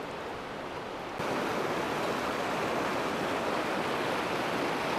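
Steady rushing of river current, with no distinct events; it becomes louder suddenly about one and a half seconds in.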